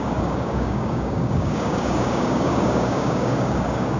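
Small waves washing onto the shore, with wind buffeting the microphone: a steady rushing noise.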